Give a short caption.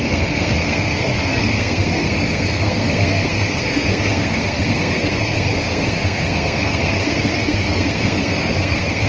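Steady rush of flowing river water, even and unbroken throughout.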